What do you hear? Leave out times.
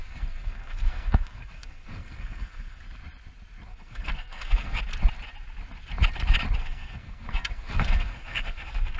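Mountain bike descending a rough dirt trail: tyres running over dirt and rocks, with irregular rattling and clatter from the bike and a low wind rumble on the microphone.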